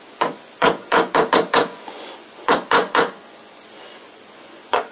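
Sharp knocks as the bronze spindle bearing is tapped into place in an old lathe headstock: a quick run of about six taps, then three, then two near the end.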